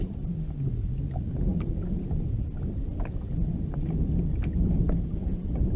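Wind rumbling on the microphone and water lapping and ticking against a bass boat's hull, with a low wavering hum underneath.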